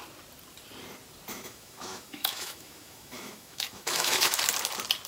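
A few scattered crunches of someone chewing crunchy food, then, about four seconds in, loud continuous crinkling of food packaging being handled.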